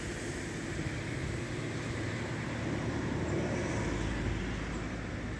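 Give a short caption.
BMW R 1200 GS LC's boxer twin engine running steadily at idle.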